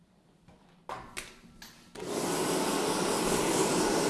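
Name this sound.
hair dryer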